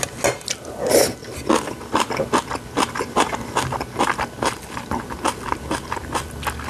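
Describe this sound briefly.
A person chewing a mouthful of instant jjajangmyeon noodles, close to a clip-on microphone.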